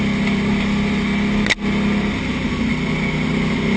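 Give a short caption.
Can-Am quad bike engine running as it is ridden along a rough dirt lane, its revs rising and falling repeatedly with the throttle. Three sharp knocks cut through, the loudest sounds in the stretch.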